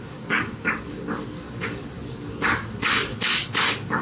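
Chalk writing on a blackboard: about eight short scratchy strokes, faint at first and louder in the second half.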